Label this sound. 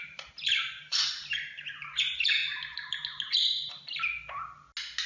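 budgerigar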